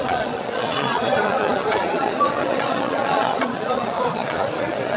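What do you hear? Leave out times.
Dense crowd chatter: many men talking at once in a steady, unbroken babble of overlapping voices.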